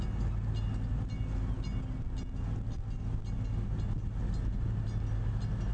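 A boat's engine running steadily, a low, even drone, with faint light clicks about twice a second above it.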